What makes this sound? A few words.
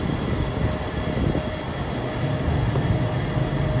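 urban ambience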